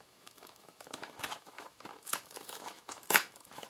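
Paperboard snack box being opened by hand: the perforated tear-tab on its lid is pressed and torn, giving crinkling and small sharp crackles of card. The sharpest crack comes a little over three seconds in.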